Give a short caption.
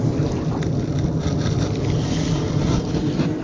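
Boat engine running steadily at low speed: a continuous low hum.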